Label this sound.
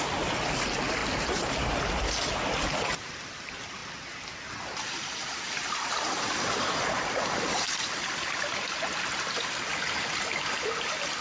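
stream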